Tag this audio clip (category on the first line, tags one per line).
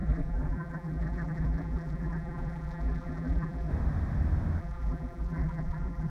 Soundscapes > Nature
natural-soundscape
field-recording
Dendrophone
phenological-recording
sound-installation
artistic-intervention
weather-data
modified-soundscape
soundscape
data-to-sound
raspberry-pi
nature
alice-holt-forest